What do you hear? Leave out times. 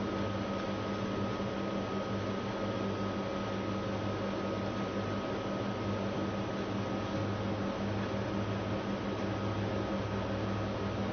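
Steady machine hum with a thin high whine over it, the kind of sound a running fan or air conditioner makes, with a few faint light clicks.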